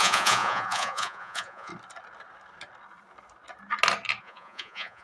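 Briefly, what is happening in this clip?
Plastic balls rolling and clattering around a plastic spiral funnel track and dropping through its centre hole: bursts of rapid clicking and rattling over a steady rolling rush, with quieter gaps between the bursts.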